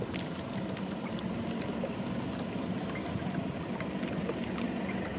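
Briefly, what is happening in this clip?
Sealine SC35 motor cruiser's engines running at low revs as it manoeuvres in to dock, a steady hum that grows gradually louder as the boat comes closer.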